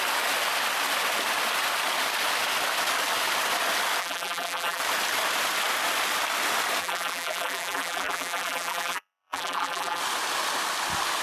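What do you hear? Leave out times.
Small waterfall running high after several days of heavy rain, pouring off a rock ledge and splashing onto the rocks below: a steady rush of falling, splashing water.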